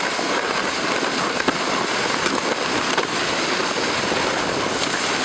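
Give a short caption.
A sled sliding fast down a rutted, packed-snow slope: a steady, loud, crackling scrape of the sled over the snow, full of small clicks and bumps.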